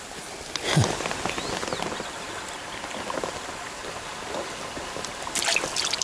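River water running steadily, with handling noises as a caught perch is unhooked and held: a sharp knock about a second in and a quick cluster of knocks and clicks near the end.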